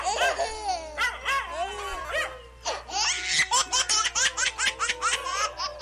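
Loud laughter with a dog barking.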